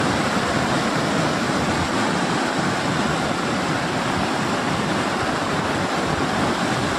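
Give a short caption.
Steady rush of fast-flowing floodwater in a swollen, muddy river.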